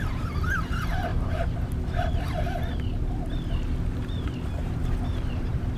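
Birds calling: wavering calls early on give way, about one and a half seconds in, to a run of short arched whistled notes repeated about twice a second, over a steady low background of wind and water.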